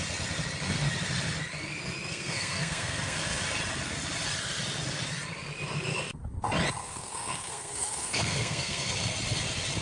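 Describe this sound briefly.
Woodworking machinery running: a table saw running and cutting boards, its pitch wavering under load.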